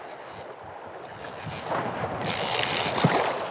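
Splashing in shallow river water as a hooked Atlantic salmon thrashes at the surface near shore. The splashing is faint at first and grows louder and busier in the second half, with one sharper splash near the end.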